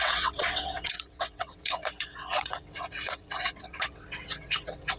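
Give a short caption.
Close-miked eating: a mouthful of rice and mutton curry being chewed, with many sharp, wet mouth clicks and smacks. There are short squelchy stretches as fingers knead rice into the curry gravy.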